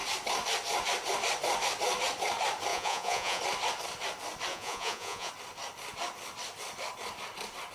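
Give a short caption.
Butcher's hand bone saw cutting lengthwise down through a ram's backbone, in fast, even back-and-forth strokes.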